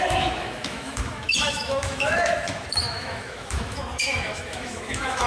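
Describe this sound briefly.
Basketball being dribbled on a hardwood gym floor, a run of sharp bounces ringing in a large hall, under indistinct voices of spectators and players.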